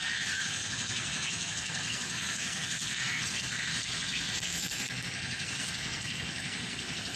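Outdoor background noise: a steady low rumble with a few short bird chirps in the first half, and a single sharp click about four and a half seconds in.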